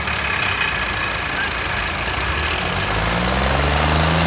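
Diesel engines of a John Deere 5310 and a Sonalika 60 tractor, hitched back to back for a tug-of-war. They run steadily, then rev up about three seconds in as the pull begins under heavy load.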